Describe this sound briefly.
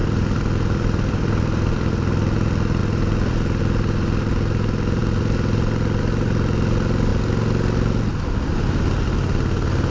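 1988 Harley-Davidson Heritage Softail's Evolution V-twin engine running steadily as the motorcycle and sidecar cruise along the road.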